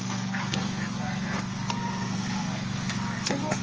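Car engine idling steadily under the open hood, an even low hum. The car has been smoking and a hose is spitting fluid, which they take for power steering fluid.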